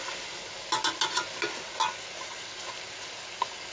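Chicken pieces sizzling as they are sautéed dry in a metal pot, before any water goes in. A metal ladle stirs them, knocking and scraping against the pot about six times in quick succession about a second in, and once more near the end.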